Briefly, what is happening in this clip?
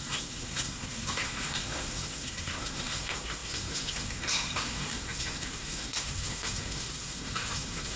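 Green pepper pieces and morning glory greens sizzling steadily on a hot tabletop griddle, with scattered pops and clicks.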